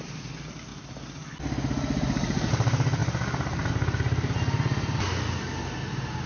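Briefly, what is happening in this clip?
Street traffic hum.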